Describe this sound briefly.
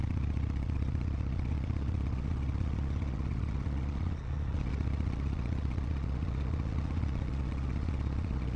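Kawasaki MEGURO K3's air-cooled parallel-twin engine running at steady, unchanging revs.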